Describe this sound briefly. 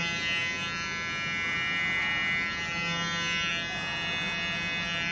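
Cordless electric hair clipper running with a steady buzz, cutting the top hair over a comb.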